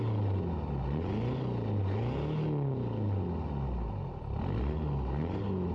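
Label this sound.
car exhaust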